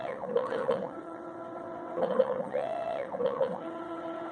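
Stepper motors of a home-built CNC machine running a G-code program: a whine of several tones that changes pitch every second or so, with short glides up and down as the axes speed up and slow down.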